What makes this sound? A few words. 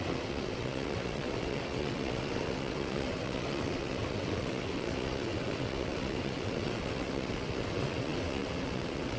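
river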